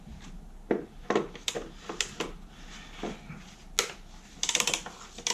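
Ratchet wrench on a socket extension clicking as it turns a fastener on the engine: single clicks and taps at first, then a quick run of clicks near the end.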